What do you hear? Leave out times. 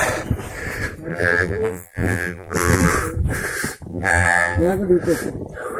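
A man breathing hard and panting from the climb at high altitude: repeated heavy breaths in and out.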